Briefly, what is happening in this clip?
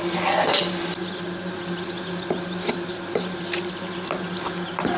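A large kitchen knife cutting through a round of fresh soft cheese, knocking and scraping on the clay plate beneath it in scattered taps and clinks, with a few short scrapes; a low steady hum runs underneath.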